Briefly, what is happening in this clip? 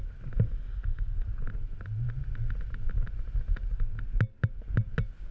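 Snowboard riding through snow: a steady rumble and hiss of the board sliding and carving, with wind on the camera's microphone and many sharp knocks from the board and camera mount.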